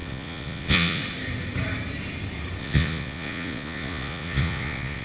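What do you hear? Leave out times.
A volleyball being hit in a sand volleyball rally.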